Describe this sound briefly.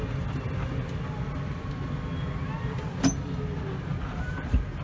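Tractor engine running steadily, heard from inside the cab as a constant low drone, with a few sharp clicks and knocks over it.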